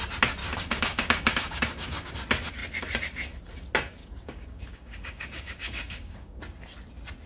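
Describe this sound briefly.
400-grit sandpaper rubbed by hand over the blue plastic housing of an angle grinder: fast back-and-forth scratching strokes.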